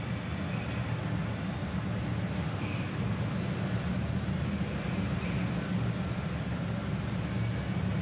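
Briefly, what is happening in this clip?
Steady low rumble of background noise.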